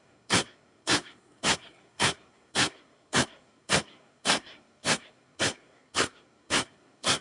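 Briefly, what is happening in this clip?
Kapalabhati (skull-shining breath).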